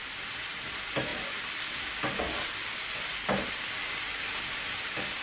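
Vegetables and beronok (sea cucumber) stir-frying in sauce in a wok: a steady sizzle, with the stirring utensil knocking and scraping against the pan about six times.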